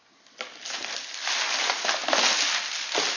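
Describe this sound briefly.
Plastic shopping bag crinkling and rustling as it is handled and dug through.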